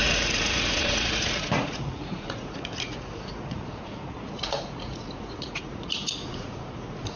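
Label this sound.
sewing machine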